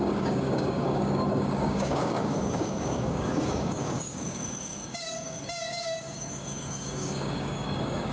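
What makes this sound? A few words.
diesel locomotive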